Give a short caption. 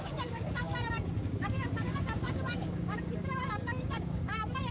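Protesters shouting slogans, one voice leading and others joining in, over a steady low rumble.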